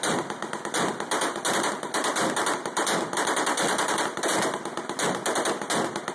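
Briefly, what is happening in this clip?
Shipboard machine guns firing repeated short bursts of rapid shots.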